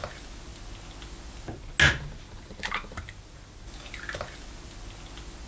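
An egg struck once, sharply, on the rim of a plastic mixing bowl about one and a half seconds in. A few fainter sounds follow as the shell is pulled apart and the egg drops into the flour.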